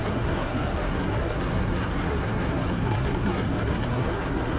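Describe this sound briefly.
Kawasaki Z900 inline-four running at a steady high cruise in fourth gear, around 105–110 mph, its note holding almost level under heavy wind rush on an unfaired naked bike.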